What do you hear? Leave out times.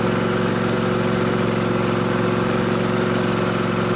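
Kubota G2000 lawn tractor's 20 hp V-twin gas engine running steadily.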